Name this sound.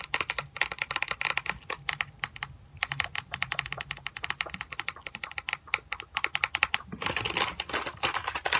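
wipes packet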